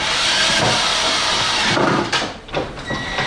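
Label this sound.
cordless drill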